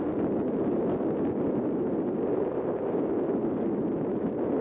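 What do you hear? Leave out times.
Wind noise from air rushing past a radio-controlled Ka8b glider model in flight, picked up by its onboard camera: a steady, loud rush with no engine note.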